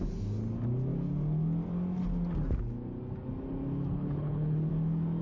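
Ford Focus 2.0-litre four-cylinder engine accelerating hard, heard from inside the cabin. The revs climb, break off about halfway through for a gear change with a brief click, then climb again in the next gear of the five-speed manual.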